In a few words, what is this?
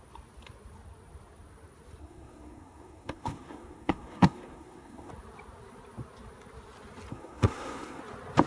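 honeybees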